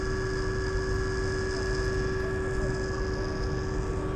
candelabrum, trg leona štuklja, maribor - light projector
4 April 2014, 23:40